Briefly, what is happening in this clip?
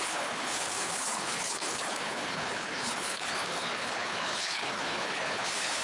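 Plastic bag of dry cat food rustling and crinkling in short bursts.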